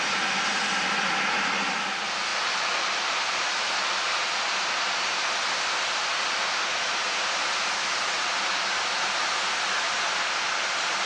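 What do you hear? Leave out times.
Steam locomotive standing with a steady loud hiss of escaping steam.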